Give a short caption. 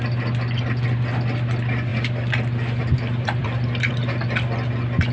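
Wet mouth sounds of grapes being bitten off a hanging bunch and chewed: scattered smacks and clicks over a steady low hum.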